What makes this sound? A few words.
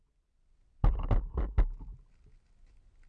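plastic bag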